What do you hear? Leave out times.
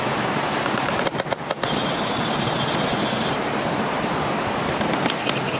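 A stream rushing steadily over rocks.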